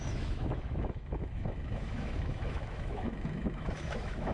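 Steady rumble of wind buffeting the microphone on a small boat at sea, with short splashes and slaps of water at the boat's side as a hooked kingfish is grabbed at the surface.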